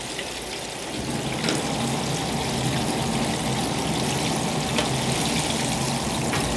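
Beer-battered speckled trout frying in a commercial deep fryer: the hot oil sizzles and bubbles steadily, getting a little louder about a second in, over a steady low hum.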